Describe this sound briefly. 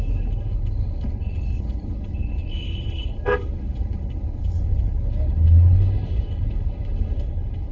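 Steady low rumble of a car driving slowly, heard from inside the cabin.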